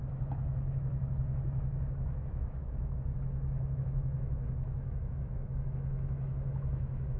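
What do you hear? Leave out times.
A steady low motor drone running at an even level throughout, over a faint outdoor background.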